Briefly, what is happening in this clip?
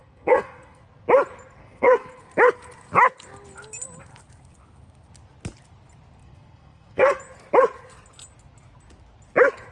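Standard poodle barking repeatedly.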